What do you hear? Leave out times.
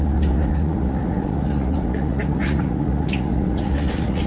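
Close-up chewing and mouth sounds of eating chili cheese fries, with small clicks and scrapes from a plastic fork and cardboard tray, over the steady low hum of an idling car engine and its air conditioning.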